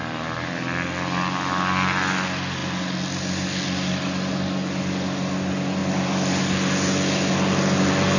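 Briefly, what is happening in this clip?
Van's RV-10 single-engine propeller aircraft at take-off power during its take-off roll and climb-out.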